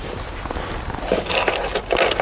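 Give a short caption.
Hands rummaging through loose small metal parts, cotter pins and the like, in a tractor's toolbox.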